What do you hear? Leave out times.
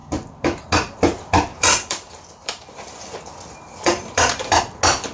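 Sharp taps of a chisel being worked around the base of an old ceiling light fixture, breaking the paint that bonds it to the ceiling.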